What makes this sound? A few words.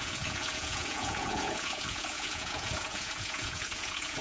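water tap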